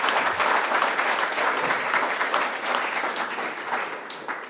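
Audience applauding: a round of clapping that tapers off near the end.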